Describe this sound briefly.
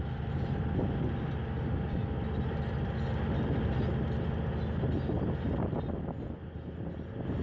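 Komatsu D155A crawler bulldozer's diesel engine running hard as the dozer works on a sand-and-rock slope.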